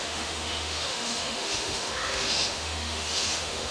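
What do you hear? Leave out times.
A goat being milked by hand: milk squirting from the teat into a plastic bowl in short hissing spurts, one squeeze at a time.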